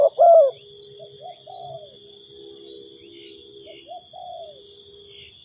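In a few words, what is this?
dove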